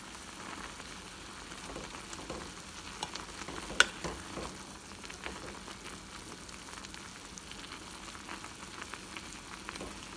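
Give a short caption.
Instant noodles and vegetables boiling in a metal pot, a steady bubbling hiss, while a metal spoon stirs them.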